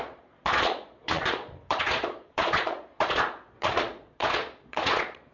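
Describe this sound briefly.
A group clapping in unison in a steady slow rhythm that gradually speeds up, each clap a sharp crack with a short tail of room echo.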